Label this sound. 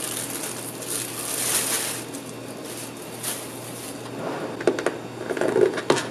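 plastic wrap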